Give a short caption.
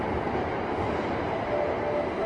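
A Yokohama Municipal Subway 3000N-series train runs into an underground station and brakes to a stop alongside the platform.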